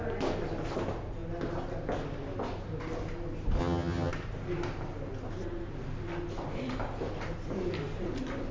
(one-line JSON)
{"title": "hase-dera, kamakura, japan - hase-kannon", "date": "2013-11-17 16:42:00", "description": "inside of the temple, whisperings, steps, quietness", "latitude": "35.31", "longitude": "139.53", "altitude": "22", "timezone": "Asia/Tokyo"}